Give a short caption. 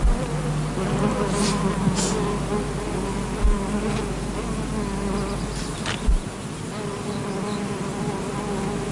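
A flying insect buzzing steadily and persistently close by, with three dull low thumps along the way.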